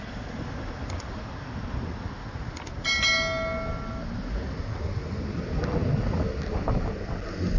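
Steady outdoor background rumble with a single short bell-like ring about three seconds in that fades over about a second. The rumble grows louder just before the sound cuts off abruptly.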